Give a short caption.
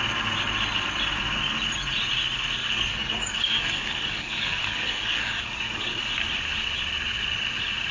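Outdoor garden ambience: a steady high-pitched chorus-like hiss and a low distant rumble.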